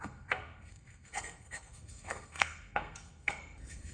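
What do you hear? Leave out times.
Small metal engine parts of a two-stroke brush cutter (crankcase halves, bearing, crankshaft and piston) being handled and fitted on a metal workbench: scattered light clicks and knocks, ending in a quick run of sharp clicks.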